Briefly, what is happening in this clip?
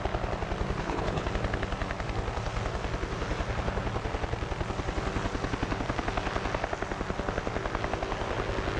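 Military helicopters, a UH-1 Huey and an OH-6, hovering low, with a steady rapid rotor beat and turbine sound.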